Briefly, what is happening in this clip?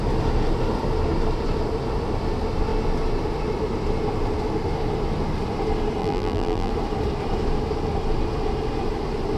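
Class 317/7 electric multiple unit running: its nose-suspended traction motors whine, several tones shifting slowly in pitch, over a steady rumble of wheels on rail.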